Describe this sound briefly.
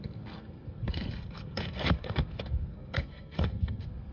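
Asphalt roof shingles being worked loose by hand and with a thin tool: scraping with many scattered sharp cracks and clicks as the tabs are pried up and bent.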